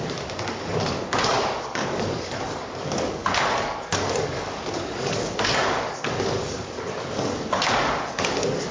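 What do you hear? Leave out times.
Skateboard riding back and forth on a wooden mini ramp.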